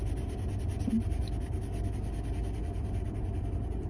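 Graphite pencil shading on sketchbook paper with the side of the tip, a soft, steady scratching of the lead across the paper.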